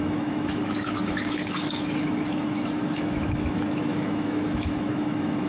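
Water poured from a plastic bottle into a plastic cup of whisky, splashing and bubbling for a second or so about half a second in, then a few drips. A steady low hum runs underneath.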